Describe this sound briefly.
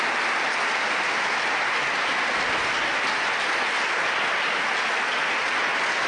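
Audience applauding, steady and unbroken.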